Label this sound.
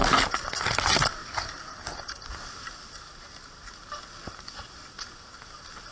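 skis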